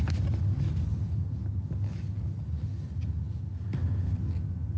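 Steady low rumble of room ambience with a few faint, brief clicks.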